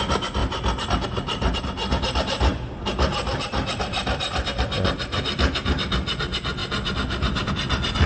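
Magic Saw hand saw cutting through a copper pipe clamped in a vise: fast, even back-and-forth rasping strokes, about four a second, with a short break about three seconds in.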